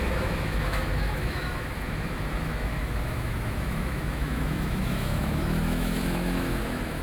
Shida Rd., Da’an Dist., Taipei City - SoundWalk
Daan District, Taipei City, Taiwan, 7 December